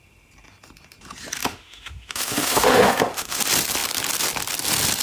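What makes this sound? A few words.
plastic packaging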